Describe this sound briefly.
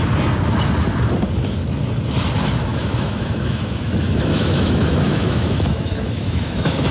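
Intermodal freight train's cars rolling past.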